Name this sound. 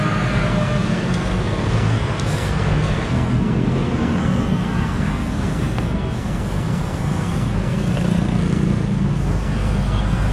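traffic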